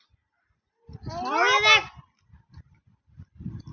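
A voice calling out once in a drawn-out, wavering cry lasting just under a second.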